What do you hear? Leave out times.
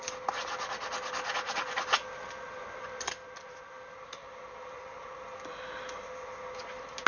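Fingers rubbing a small paper ticket down onto a thick collaged paper page.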